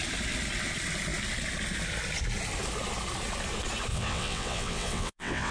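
Water falling from a raised pipe into a small pond, a steady splashing rush. It drops out for an instant near the end.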